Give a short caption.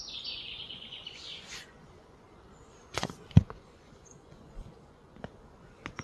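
A songbird singing in three bursts of quick, warbling chirpy phrases.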